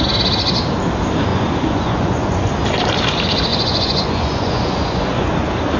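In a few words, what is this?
bird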